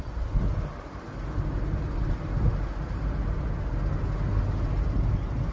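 Steady low rumble of a car driving, heard from inside the cabin: engine and tyre noise on the road, easing briefly about half a second in.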